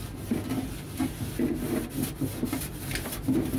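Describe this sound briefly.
A large plastic tub, the goats' water trough, being scrubbed by hand with detergent.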